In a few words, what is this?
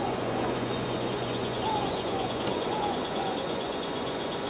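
insects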